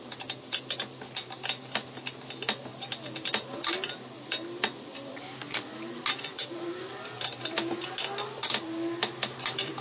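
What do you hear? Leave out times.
A wrench clicking and clinking on a control-arm ball-joint nut as it is being undone.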